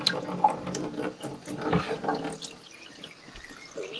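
Kitchen faucet running a thin stream of cold water into a small bowl in a stainless steel sink, with a few light clicks, and quieter in the second half.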